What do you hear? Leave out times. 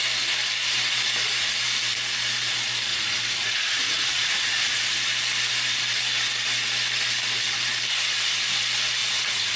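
Seasoned chicken thighs going into hot oil in a nonstick frying pan.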